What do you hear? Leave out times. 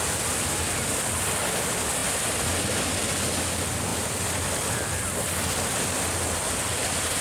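Small waves breaking and washing up on a sandy beach.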